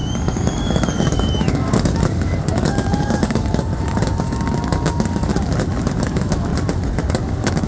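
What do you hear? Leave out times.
Aerial fireworks finale barrage: shell bursts fired so densely that they merge into a continuous rumble packed with rapid cracks, without a break.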